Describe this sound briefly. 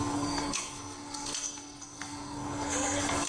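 MT-50 semi-automatic round-bottle labeling machine running: a steady motor hum with irregular clicks and knocks as bottles are loaded and the hand-lever roller arm is worked.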